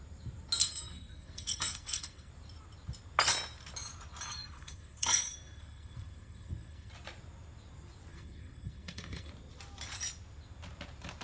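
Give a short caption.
Metal hand tools clinking and clattering against each other and the concrete as they are handled.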